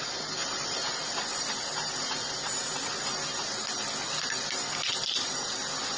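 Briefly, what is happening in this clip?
A crisp panipuri (golgappa) shell cracked open with the fingers.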